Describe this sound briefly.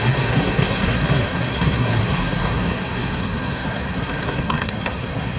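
Freight train cars rolling past close by, steel wheels clattering over the rail joints.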